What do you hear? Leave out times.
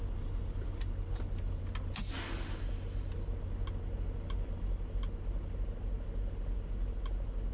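Peterbilt 579 semi truck's diesel engine running steadily, heard from inside the cab as the rig moves slowly.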